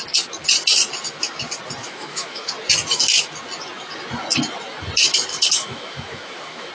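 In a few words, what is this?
floss handling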